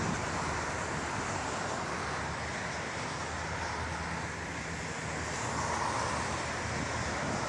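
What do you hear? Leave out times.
Steady multi-lane highway traffic: a continuous wash of tyre and engine noise, swelling a little each time a car passes close by.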